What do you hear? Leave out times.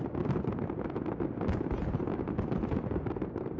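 Fireworks display: a dense, continuous barrage of shells crackling and popping, many at once.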